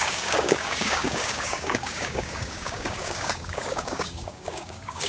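Feet wading through shallow water, with irregular splashing and sloshing as they step.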